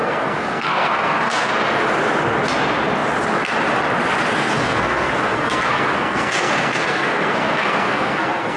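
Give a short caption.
Ice hockey play: skates scraping on the ice and frequent sharp clacks and thuds of sticks, puck and boards, over steady arena noise.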